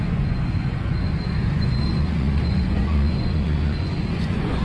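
Steady rumble of a moving road vehicle, engine and road noise with most of the energy low down, cutting off suddenly near the end.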